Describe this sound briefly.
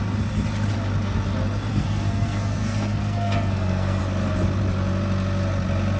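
Kobelco SK60-1 crawler excavator's diesel engine running steadily, its note stepping slightly up and down as the load changes.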